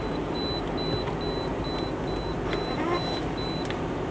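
Steady low hum of an idling car heard inside the cabin, with a faint high beeping about twice a second from an RD9300 radiation detector's alarm. Near the end there is a small click and the beeping stops.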